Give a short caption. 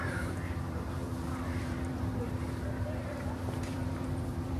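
A steady mechanical drone: a low rumble with two constant humming tones. Short, scattered calls sound faintly above it.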